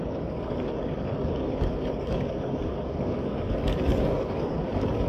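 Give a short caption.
Motorcycle running under way, with road and wind noise on the microphone.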